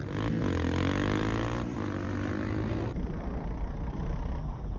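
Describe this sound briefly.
Motocross dirt bike engines revving hard, the revs rising and falling as the riders open and close the throttle over jumps and round the track. The sound changes abruptly several times where short clips are joined.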